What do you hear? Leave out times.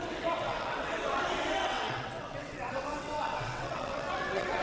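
Many overlapping voices in a large hall: a continuous babble of chatter and calls with no single clear speaker.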